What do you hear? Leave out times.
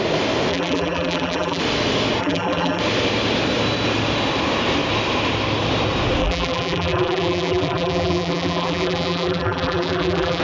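Boeing 767 twin turbofan jet engines running at taxi power as the airliner taxis: a steady jet rumble and hiss at an even loudness.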